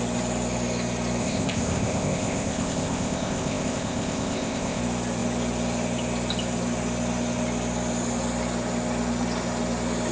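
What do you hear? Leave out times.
Aquarium pump humming steadily, with a faint high whine over it and a few soft clicks.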